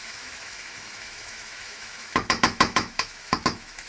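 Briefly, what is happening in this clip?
Sliced potatoes sizzling steadily in hot oil in a frying pan.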